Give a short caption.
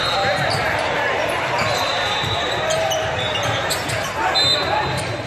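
A basketball bouncing on a hardwood court amid the echoing chatter of players and spectators in a large gym, with short high-pitched squeaks now and then.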